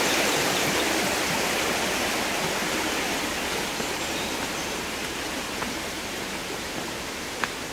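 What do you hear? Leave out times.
Shallow rocky creek running and rippling over stones.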